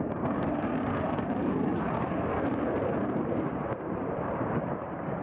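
Loud, steady jet noise of a Eurofighter Typhoon's twin EJ200 turbofan engines in flight, a dense rushing rumble that holds without a break.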